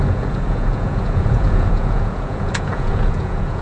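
Road and engine noise of a moving car heard inside the cabin: a steady low rumble, with two short sharp clicks about two and a half seconds in and near the end.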